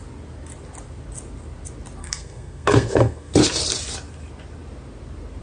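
Light clicks and taps from handling ribbon and a small cardboard craft piece on a tabletop, then, about two and a half seconds in, a louder burst of handling: a couple of knocks followed by a short rustling scrape.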